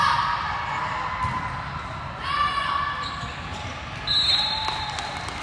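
Echoing volleyball gym between points: players and spectators calling out, with a ball bouncing on the court floor.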